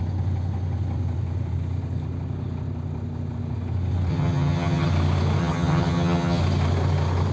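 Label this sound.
truck engine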